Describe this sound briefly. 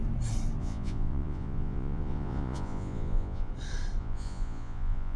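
A young woman crying, with a string of sharp gasping breaths.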